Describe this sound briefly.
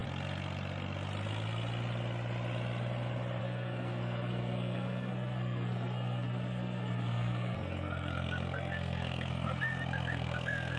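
Tractor engine running steadily at a low pitch. Its note drops and picks back up a few times.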